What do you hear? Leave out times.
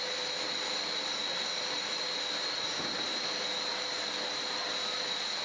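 Billet continuous casting machine running: a steady, loud hissing roar with a constant high whistle over it.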